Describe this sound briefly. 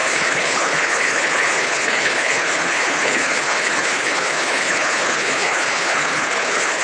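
Heavy rain falling steadily, splashing on wet paving and puddles.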